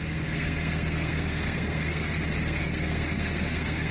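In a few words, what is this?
train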